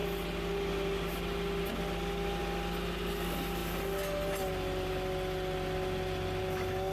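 Moffett truck-mounted forklift engine running steadily as the machine moves, with a steady droning tone over it that shifts slightly in pitch about halfway through, and a couple of light clicks.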